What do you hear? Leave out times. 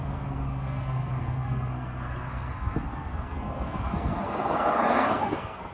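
Highway traffic: vehicles, semi trucks among them, passing one after another, each a rush of tyre and engine noise that swells and fades, over a steady low road rumble.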